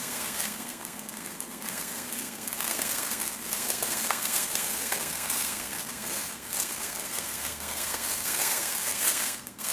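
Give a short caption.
Thin plastic roasting bag crinkling and rustling as it is gathered at the neck and closed with a plastic clip tie.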